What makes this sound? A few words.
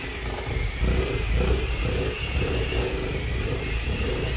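hand mixer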